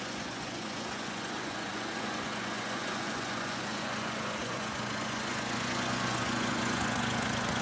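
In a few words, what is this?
snowblower engine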